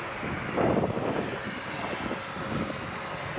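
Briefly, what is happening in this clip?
Wind buffeting the microphone, with a steady low drone under it and scattered footsteps.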